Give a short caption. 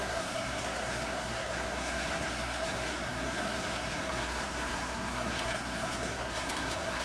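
Beaten egg sizzling and crackling as it cooks in rectangular egg-roll pans over gas burners, under a steady droning hum with several high steady tones.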